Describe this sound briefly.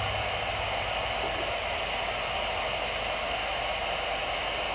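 CB radio receiver hissing steady static through its speaker, with no station coming through on the channel.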